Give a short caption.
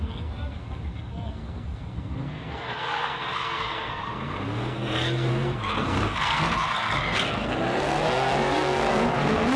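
A Holden VE SS's V8 engine revving hard and repeatedly while the car drifts, its pitch climbing and falling with each throttle stab, over the hiss and squeal of rear tyres spinning and skidding on the track.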